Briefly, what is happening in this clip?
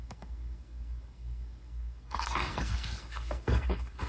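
Paper pages of a picture book being handled and turned.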